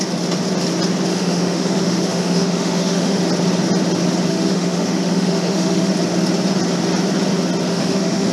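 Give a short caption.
Electric-motor-driven rock-crushing machinery running, crunching and clattering as gold-quartz ore is fed into a 6x10 jaw crusher, over a steady machine hum.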